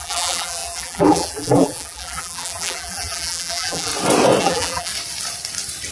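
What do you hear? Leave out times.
Close-up eating sounds: chewing a mouthful of seasoned chive salad.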